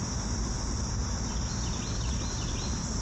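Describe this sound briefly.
Late-summer insect chorus of crickets: a steady high trill.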